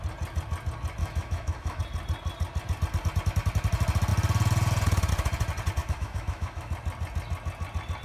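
Royal Enfield Bullet 350's single-cylinder twin-spark engine idling through its stock exhaust with an even, quick beat. About halfway through it is revved once, rising in pitch and loudness, then falls back to idle.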